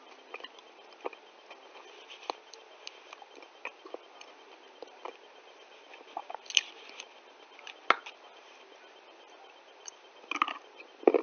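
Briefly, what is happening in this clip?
Person biting and chewing chunks of dry clay close to the microphone: a steady run of irregular crisp crunches and crackles.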